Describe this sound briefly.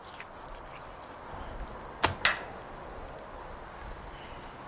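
Pieces of raw meat set down on a wooden table.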